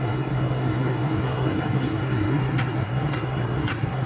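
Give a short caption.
Truck engine and road noise heard from inside the cab while driving at highway speed, a steady low hum.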